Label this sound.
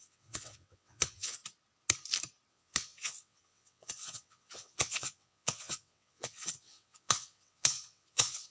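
machete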